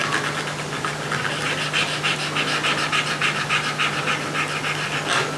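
Cotton bud dampened with saliva being rubbed quickly back and forth on the surface of an old oil painting, a faint scrubbing of about five strokes a second, as a spot-cleaning test. A single light tap comes near the end.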